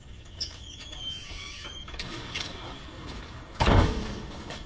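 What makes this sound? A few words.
screen door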